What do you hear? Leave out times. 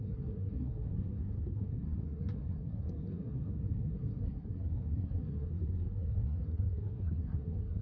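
Airbus A319 cabin noise on final approach: a steady rumble of engines and airflow with a thin steady hum.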